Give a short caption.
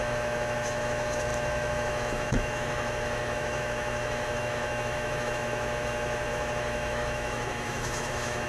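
Steady electrical hum with a few held tones, under faint scattered clicks and smacks of eating rice and fish by hand.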